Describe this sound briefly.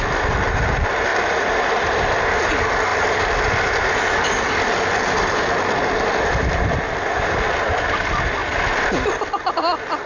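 Office-chair casters rolling fast over rough asphalt while the chair is towed, a loud steady rattling rumble with wind buffeting the microphone.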